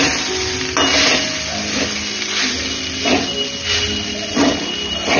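Spatula stirring and scraping flattened rice (chira/poha) and vegetables in a metal kadai over a steady frying sizzle, a stroke about once a second, with a sharp clink about half a second in.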